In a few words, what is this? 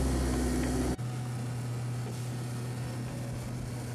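outboard motor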